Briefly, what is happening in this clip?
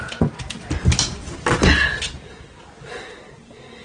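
Scuffling, clicks and knocks on a hardwood floor as a dog and a boy move about.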